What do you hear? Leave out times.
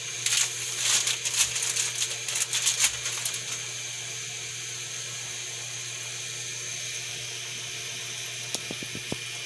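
Minced garlic and onion sautéing in melted butter in a nonstick pan: a steady sizzle with bursts of crackling pops.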